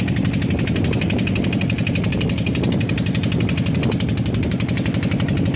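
Fishing boat's engine running under way, a steady rapid knocking of about ten to eleven beats a second over a low hum.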